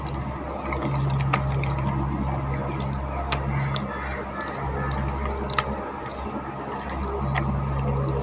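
Wet squelching and squishing of a hand kneading spice paste into anchovies in a steel plate, with a few sharp clicks, over a steady low hum.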